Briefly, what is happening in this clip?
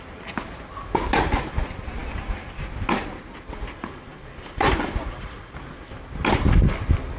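Tennis ball struck back and forth with rackets in a rally on a clay court: a series of sharp pops.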